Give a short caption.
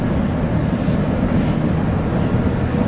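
Iveco Eurocargo truck driving on a snow-covered road, heard from inside the cab: a steady engine drone with road noise.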